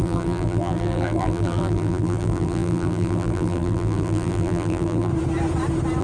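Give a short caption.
A small boat engine idling close by: a steady, fast-firing drone with a strong steady hum.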